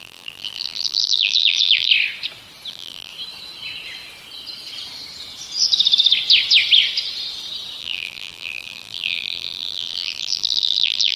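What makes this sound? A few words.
bird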